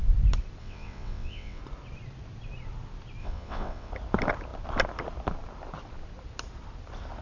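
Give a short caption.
Birds singing in short repeated chirping phrases.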